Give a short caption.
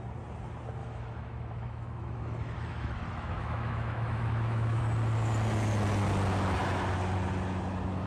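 Semi-trucks pulling double trailers passing on a highway.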